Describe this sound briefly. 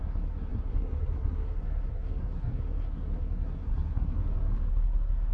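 Heavy truck's diesel engine running steadily, heard from inside the cab as the truck creeps around at low speed.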